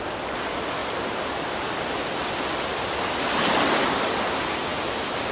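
Gentle lagoon waves washing steadily, with one louder wash swelling and fading about three and a half seconds in.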